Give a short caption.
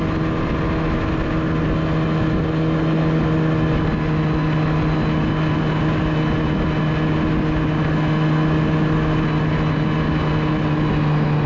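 Yamaha Venture snowmobile engine running steadily under way.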